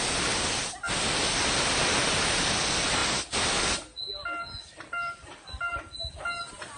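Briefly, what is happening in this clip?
Miniature steam locomotive hissing loudly as it releases steam while pulling away.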